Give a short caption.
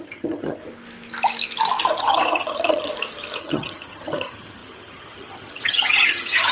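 Water poured from a kettle into a glass measuring cup.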